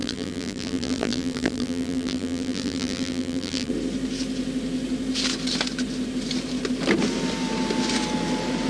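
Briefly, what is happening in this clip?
A vehicle engine idling steadily, a low even hum, with a few sharp clicks.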